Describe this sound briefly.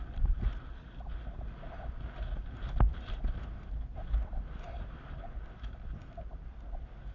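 Wind rushing over a rider-mounted camera microphone, with irregular dull thuds of a ridden horse's hooves on the soft arena footing.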